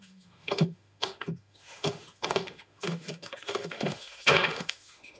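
Cards being handled and laid out on a table: a run of irregular light clicks and taps, over a faint steady hum.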